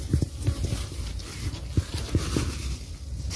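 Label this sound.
footsteps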